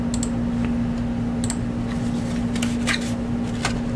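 A few scattered sharp clicks from a computer keyboard and mouse, a pair about half a second in and a cluster near the end, over a steady low hum.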